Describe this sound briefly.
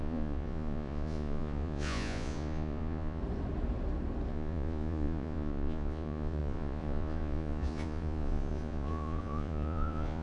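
Steady city traffic and road noise heard while riding.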